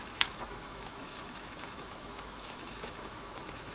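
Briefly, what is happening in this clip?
Paper pages of an oracle card guidebook being leafed through by hand.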